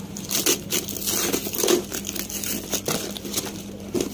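Cardboard shipping box being torn open by hand: irregular crinkling and tearing with a few sharp rips about a second apart, the loudest about two seconds in.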